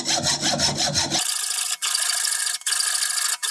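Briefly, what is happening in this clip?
Metal lathe cutting and drilling a metal workpiece in a run of short clips: a steady hissing cut over a steady machine tone, changing abruptly from clip to clip.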